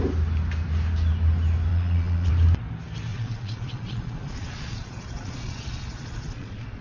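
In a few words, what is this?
hum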